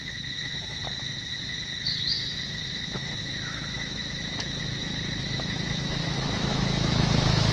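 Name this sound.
insects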